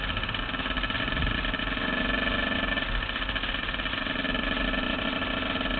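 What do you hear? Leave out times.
2000 Yamaha YZ125's single-cylinder two-stroke engine running steadily as the bike cruises along.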